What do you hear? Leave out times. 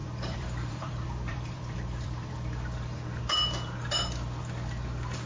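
Steady low hum of an aquarium air pump driving bubble streams in the tank.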